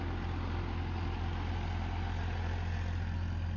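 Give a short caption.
Powertrac Euro 50 tractor's three-cylinder diesel engine running steadily under load at about 1800 rpm, driving an 8-foot rotavator through the soil in low first gear.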